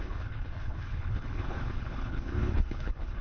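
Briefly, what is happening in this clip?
BMW R1200GS Adventure's air/oil-cooled boxer twin running on the move. Its pitch rises and falls as the throttle is opened and closed. A heavy, steady rumble of wind on the microphone sits underneath.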